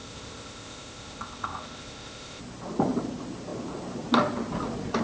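Candlepin bowling: a ball rolls down the wooden lane from about two and a half seconds in, then sharp clacks as it strikes the pins, the loudest near the end of the roll.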